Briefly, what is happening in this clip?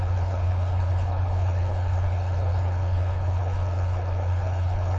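Steady low electrical hum with a faint hiss and no distinct snips or other events.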